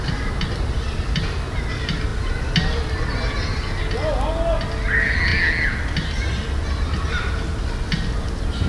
Goetlijfstraat, Den Haag, Nederland - Buitenplaats Oostduin
General atmosphere with kids and construction work.
Binaural recording.